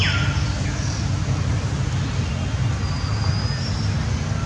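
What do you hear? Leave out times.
Forest ambience.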